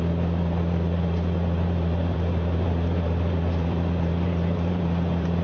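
Aircraft cabin noise in flight: a steady, unchanging drone with a low hum under an even rush of air.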